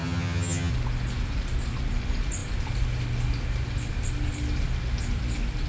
kinzweiler, kinzweiler burg, am teichzufluss
ein kleiner flacher burgteich am nachmittag, das plätschern des offenen teichzuflusses, verkehrsgeräusche im hintergrund
soundmap nrw: social ambiences/ listen to the people - in & outdoor nearfield recordings